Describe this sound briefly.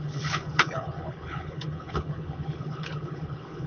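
A road vehicle's engine running steadily while driving through city streets, with a few sharp clicks and knocks scattered through it.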